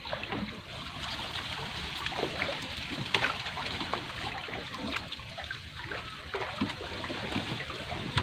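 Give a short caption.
Water splashing and dripping as a fishing net is hauled by hand out of a pond into a wooden boat, with scattered small knocks and clicks.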